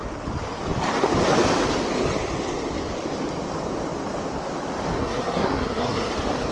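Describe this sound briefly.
Small waves washing and breaking over shoreline rocks.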